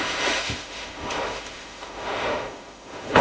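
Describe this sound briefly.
Paper towel rustling and rubbing as it wipes the rim of a bowl of beet salad, in several soft strokes.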